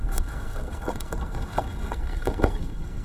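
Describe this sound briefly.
Wind buffeting the microphone with a steady low rumble. Over it come several sharp clicks and knocks.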